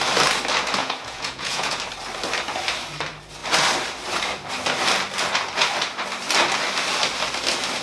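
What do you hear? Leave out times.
Self-adhesive vinyl contact paper being worked by hand: the paper backing is peeled away and crinkles, and the vinyl is rubbed and smoothed. It makes crackling and rustling in uneven bursts.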